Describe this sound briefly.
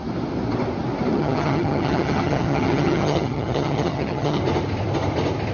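Ten-car Hankyu 8000 and 7000 series electric train passing at speed over a railway bridge, wheels clattering rhythmically over the rail joints.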